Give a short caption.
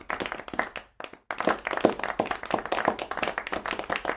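Audience applause.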